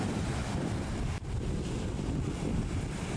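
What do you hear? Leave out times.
Steady wind rumbling on the microphone over the wash of the sea.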